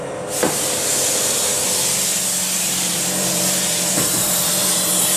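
Aerosol degreaser can spraying in a long steady hiss, starting about half a second in with a short break near the end.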